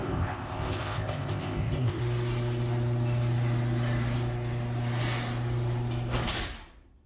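Sectional garage door closing on its motorized opener: a steady motor hum with the door's running noise. It ends in a thump about six and a half seconds in as the door shuts, then dies away.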